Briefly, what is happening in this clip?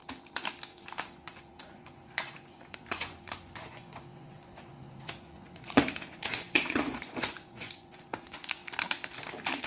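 Plastic shrink-wrap crinkling and rustling as it is cut with scissors and pulled off a wooden craft kit, with scattered sharp clicks from handling.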